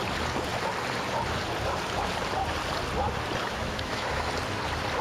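Shallow ocean surf washing around, with steady wind buffeting the microphone.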